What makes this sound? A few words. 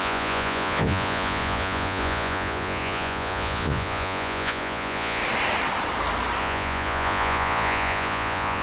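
background noise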